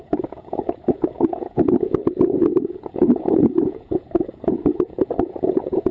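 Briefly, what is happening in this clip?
Scuba regulator exhaust bubbles gurgling, heard underwater.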